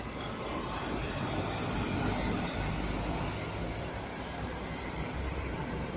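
Heavy diesel trucks passing close by on a highway, engine and tyre noise swelling as a box truck towing a trailer goes past, loudest about halfway through.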